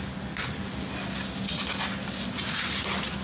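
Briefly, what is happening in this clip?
Soft rustling and light scraping of paper and thread as hands tie a knot in red string on a small stitched paper booklet: a scattering of short, crisp sounds.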